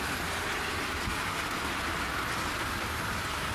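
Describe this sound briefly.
Hornby OO gauge model train running on the layout's track: a steady running noise of motor and wheels.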